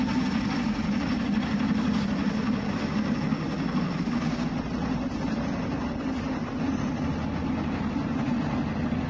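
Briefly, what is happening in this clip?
Saint Petersburg Metro train running, heard from inside the car: a steady loud rumble with a constant low hum.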